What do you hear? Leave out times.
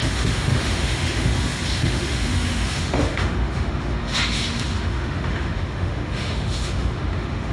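Water running at a sink and splashing, over a steady low rumble.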